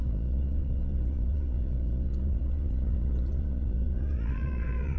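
A steady low hum, with a faint, brief wavering high-pitched sound about four seconds in.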